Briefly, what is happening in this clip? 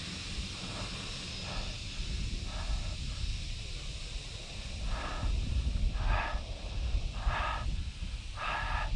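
Wind rumbling on a bike-mounted microphone.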